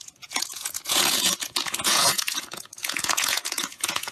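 Foil trading card pack wrapper being torn open and crinkled by hand: irregular bursts of tearing and crackling foil, the loudest about two seconds in.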